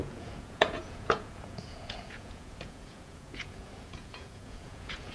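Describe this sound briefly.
Raw lamb chops being laid into a glass baking dish of marinade.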